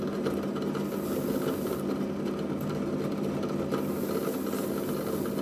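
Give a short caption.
Bench drill press motor running steadily with a hum, spinning a cut-off toilet-brush head that polishes an oiled wooden tool handle.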